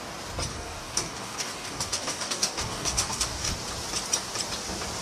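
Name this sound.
lift jack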